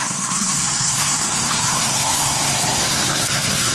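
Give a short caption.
Scattered light ticks and crackles of dry leaf litter as a macaque walks over it, over a steady high hiss.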